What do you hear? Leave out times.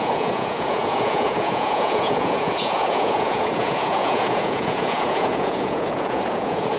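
WDM3D diesel locomotive passing close alongside on the next track.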